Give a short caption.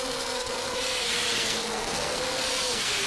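Mini quadcopter's brushless motors and propellers whining loudly, the pitch rising and falling with throttle as it manoeuvres, over a heavy rushing noise of air and prop wash.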